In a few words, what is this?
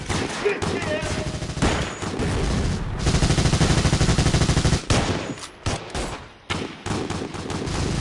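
gunfire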